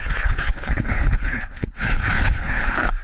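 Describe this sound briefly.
Gusty wind and water noise on a small boat at sea, coming and going in waves, with a few sharp knocks.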